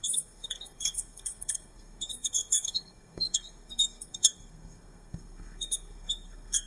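Marker squeaking on a glass writing board, a string of short, high-pitched strokes as handwritten words are written, with a pause of about a second two-thirds of the way through.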